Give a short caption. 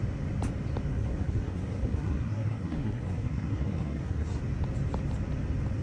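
Steady low rumble of engine and airflow noise inside the cabin of a Boeing 787-9 Dreamliner, heard from a window seat beside its GE GEnx engine, as the airliner descends on approach to land. A faint steady hum runs through it, with a few light clicks.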